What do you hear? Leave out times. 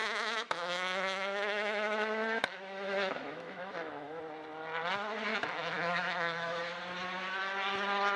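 World Rally Car 1.6-litre turbocharged four-cylinder engines at full throttle as several cars pass one after another. The revs climb and drop again and again through rapid gear changes and lifts, with a hiss of tyres on loose gravel.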